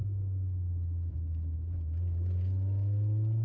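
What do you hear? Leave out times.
Honda Civic Si's 1.6-litre VTEC four-cylinder heard from inside the cabin.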